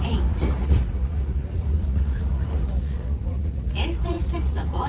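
Low, steady rumble of a railway car running along its track, heard from inside the passenger cabin.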